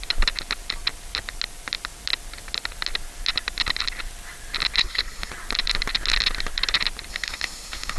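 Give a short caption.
Hand scrubbing a wet, soapy steel wheel rim.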